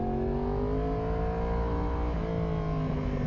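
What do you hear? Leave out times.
A 2022 Yamaha R1's crossplane inline-four running through a raw SC-Project exhaust while ridden, its revs rising and falling.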